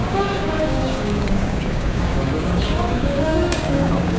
Saxophone player under Denesmouth Arch, Central Park.
New York, USA